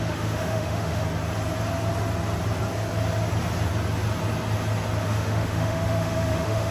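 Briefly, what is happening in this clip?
Motorboat engine running under way, with water rushing along the hull and wind.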